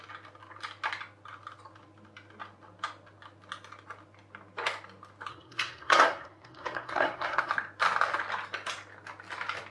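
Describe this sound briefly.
Small plastic parts of a toy electric train being handled and fitted back together: irregular light clicks, taps and rattles, with a few sharper snaps.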